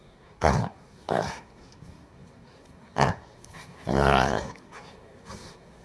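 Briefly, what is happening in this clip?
A dog lying on its back on a couch, growling playfully in a string of short bursts.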